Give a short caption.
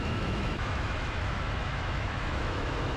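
Loud, steady wind rushing and buffeting over the microphone of a camera moving at road-riding speed.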